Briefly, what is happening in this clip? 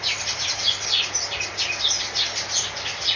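Sparrows chirping busily, laid over a steady hiss of analog-TV static white noise.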